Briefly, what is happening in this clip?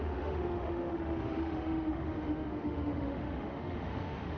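Electric subway train heard through the station, a steady rumble with a motor whine that falls slowly in pitch, as a train slowing down.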